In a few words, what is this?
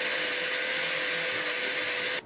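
grinder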